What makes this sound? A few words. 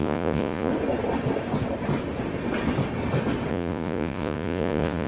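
passing train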